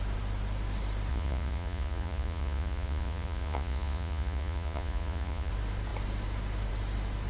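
Recording noise floor during a pause in narration: a steady low hum and hiss, with four faint sharp clicks, the two loudest near the middle.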